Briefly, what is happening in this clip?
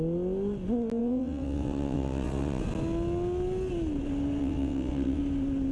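Kawasaki Ninja sport bike's engine pulling away.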